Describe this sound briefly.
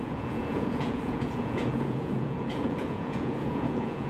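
E501 series electric train running steadily at speed, heard from inside the passenger car: continuous rolling noise with a faint steady whine and scattered clicks of the wheels over the rails.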